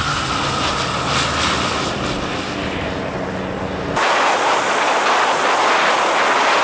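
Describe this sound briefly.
Ultralight trike engine and propeller passing low and fast.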